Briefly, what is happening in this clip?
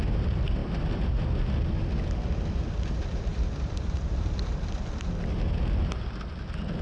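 Rain and wind on the camera microphone: a loud, steady rushing rumble with scattered light ticks.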